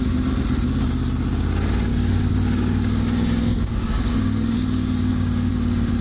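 A 2011 Yamaha R1's crossplane inline-four running through its K-Factory titanium race exhaust, held at low revs in first gear at a steady cruise, with a brief dip about three and a half seconds in. Wind rushes over the bike-mounted microphone.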